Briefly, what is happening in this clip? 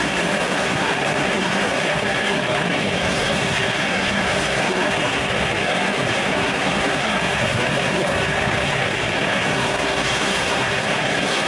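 John Deere compact tractor's diesel engine running steadily at idle, heard from the operator's seat.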